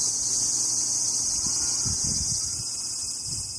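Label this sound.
cicada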